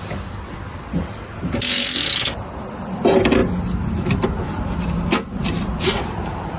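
Wrench turning a knockout punch to cut an extra conduit hole through a sheet-metal enclosure, heard as two short bursts of rasping clicks, then a few lighter clicks and one sharp click as plastic grommets are pressed into the holes.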